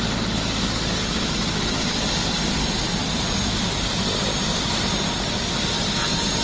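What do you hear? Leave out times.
Light turbine helicopter running on the ground with its main rotor turning: a steady rotor and engine noise with a high turbine whine over a low rumble.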